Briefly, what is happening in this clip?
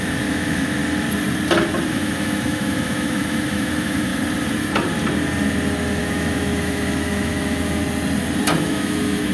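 Komatsu PC55MR-3 midi excavator's diesel engine running steadily, with a whine from the hydraulics as the machine slews and works its boom and arm. A few sharp clunks come now and then.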